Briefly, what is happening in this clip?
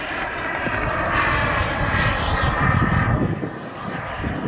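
Turbine whine and jet rush of a giant-scale radio-controlled F-15 Eagle model jet flying past.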